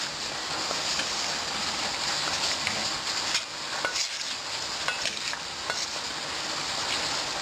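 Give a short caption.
Diced vegetables sautéing in oil in a metal pot with a steady sizzle, stirred with a wooden spoon that scrapes and knocks irregularly against the pot.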